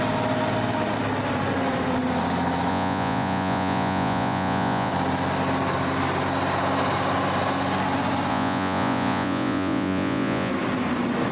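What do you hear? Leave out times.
1954 Freightliner tractor's diesel engine pulling a loaded tanker, running steadily, with its engine speed stepping down and up several times as the driver works the main and auxiliary gear sticks.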